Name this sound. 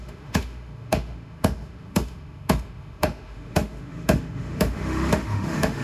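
knife chopping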